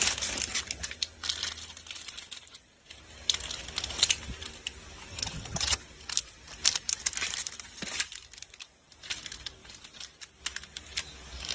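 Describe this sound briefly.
Plastic packaging crinkling and rustling in irregular crackles as packets of press-on nails are handled and laid down.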